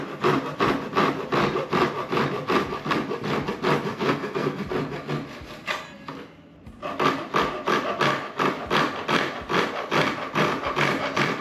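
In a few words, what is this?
hand saw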